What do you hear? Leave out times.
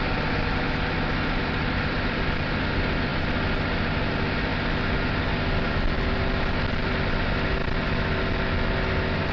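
City bus engine running at a steady pitch, heard loud inside the passenger cabin because the engine compartment hatch is open. The drone holds even throughout, as at a constant cruising speed.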